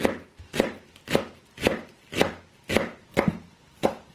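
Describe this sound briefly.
A plastic zipper bag crinkling as frozen soup is worked out of it into a pot.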